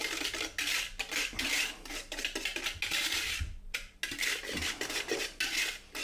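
Stainless steel balloon whisk beating margarine and caster sugar with a little milk into mock cream in a mixing bowl: quick, rapid scraping and clattering strokes of the wires against the bowl, with a brief pause about three and a half seconds in.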